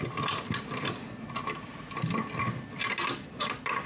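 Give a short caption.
Metal hand tools clicking and clinking on the propeller hub's screws and nuts as a torque wrench and flat wrench tighten them to 11 N·m.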